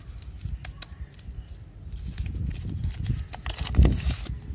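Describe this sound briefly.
Plastic candy wrapper being opened and crinkled by hand, with scattered clicks and handling noise.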